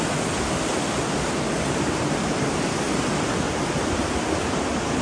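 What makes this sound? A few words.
ocean waves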